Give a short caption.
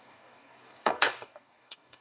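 Scattered metallic clicks and clinks of small hand tools and the metal parts of a Marvel Schebler carburetor being handled and screwed together on a workbench.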